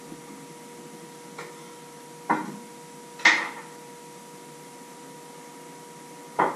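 Sharp knocks of kitchen items being handled and set down on a wooden counter: two about a second apart, then a third some three seconds later, with a few fainter taps before them. A steady faint hum runs underneath.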